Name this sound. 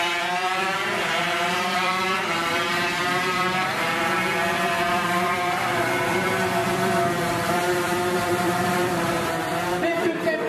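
motorcycle engine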